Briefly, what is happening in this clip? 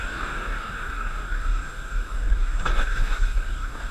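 Steady wash of open water and wind, muffled through a head-mounted action camera's housing.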